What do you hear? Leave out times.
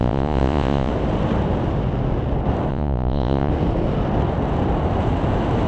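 Steady rushing wind buffeting the action camera's microphone during a paraglider flight.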